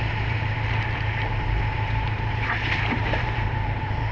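2013 Jeep Wrangler's 3.6-litre V6 running at low revs, a steady low hum, as the Jeep crawls slowly off a rock into a muddy puddle.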